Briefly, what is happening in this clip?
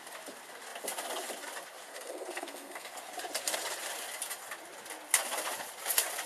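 A flock of Vouta pigeons cooing together in an enclosed loft, with many scattered sharp clicks and the occasional flutter of wings.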